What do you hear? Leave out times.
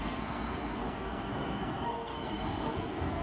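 Bombardier R142 subway train pulling into the station.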